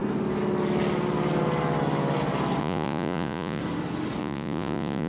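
Jet aircraft flying overhead in formation, their engines making a loud, steady drone that drifts slightly in pitch as they pass.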